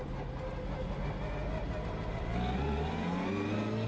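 Classic Mini Cooper S rally car's A-series four-cylinder engine accelerating, its revs rising steadily through the second half. Over it runs the whine of the straight-cut gearbox, rising with the revs.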